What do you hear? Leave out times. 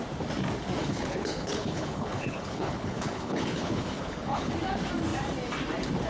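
Busy-room hubbub: indistinct background voices over a steady noise, with scattered knocks and clicks.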